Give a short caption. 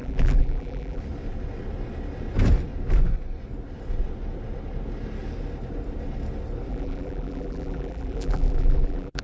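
A car's engine running and its tyres on the road, heard from inside the cabin while driving: a steady low hum.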